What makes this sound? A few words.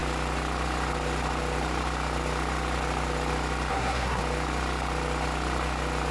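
generator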